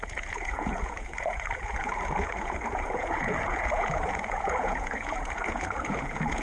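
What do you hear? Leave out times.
Underwater sound picked up by a submerged camera.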